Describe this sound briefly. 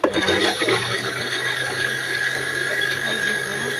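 Electric mixer grinder grinding roasted tomatoes, green chillies and garlic into chutney.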